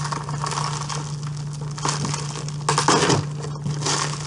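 A heavily taped mail package being torn and wrestled open by hand: packing tape and wrapping crackling and crinkling in irregular bursts, loudest in a short cluster a little after halfway.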